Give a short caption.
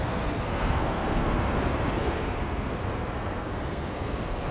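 Sea waves washing ashore.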